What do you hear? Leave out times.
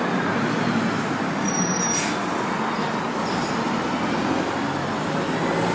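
Steady road traffic noise: vehicles running and passing, with a low engine hum beneath.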